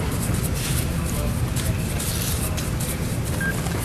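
A brush sweeping whiting (calcium carbonate powder) across window glass in repeated short, soft strokes, dusting off the oil left by fresh glazing putty. A steady low hum runs underneath.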